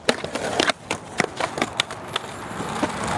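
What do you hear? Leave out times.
Skateboard wheels rolling over asphalt, with several sharp clacks of the board striking the ground.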